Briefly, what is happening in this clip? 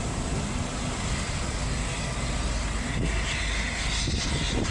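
Steam-hauled passenger train in the station: a steady low rumble of the coaches, growing slightly louder.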